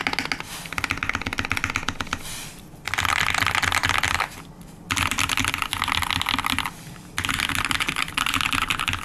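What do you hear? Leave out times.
Fast typing, about 150 words a minute, on a Key65 65% mechanical keyboard with lubed and filmed Tealios V2 67g linear switches on a titanium plate.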